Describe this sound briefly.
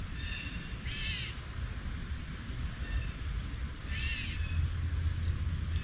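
Steady high-pitched insect chorus of crickets.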